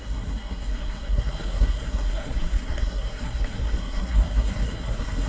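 Low, steady rumble with a faint hiss from a lidded pot of beef seaweed soup (miyeok-guk) boiling hard on high heat.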